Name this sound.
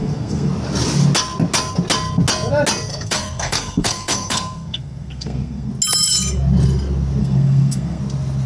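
hammer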